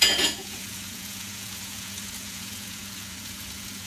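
Raw chicken pieces sizzling and frying in a curry base of onions, tomatoes and spices in a pot over very high heat, a steady sizzle over a low hum. A short loud noise just after the start is the loudest moment.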